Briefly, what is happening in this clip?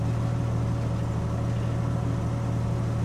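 Jeep Wrangler JK's 3.8-litre V6 running steadily at low revs as it crawls over rock.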